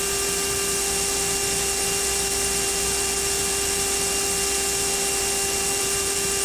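Steady electrical hum with several constant tones over a hiss, the noise of a blank stretch of VHS tape being played back. Two sharp clicks come right at the start.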